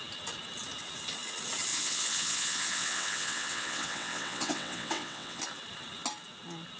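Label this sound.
sizzling pot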